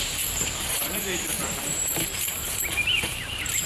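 Outdoor field sound: indistinct voices of people talking in the background over a steady low rumble.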